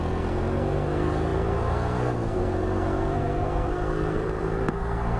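Yamaha R15 V3's single-cylinder engine pulling away under acceleration, its note rising, with an upshift about two seconds in and another near the end.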